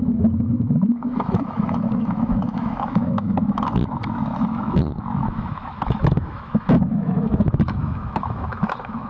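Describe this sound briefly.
Pool-hall noise at the surface.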